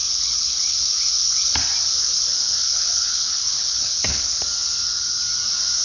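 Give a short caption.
Brood X periodical cicadas (17-year Magicicada) chorusing.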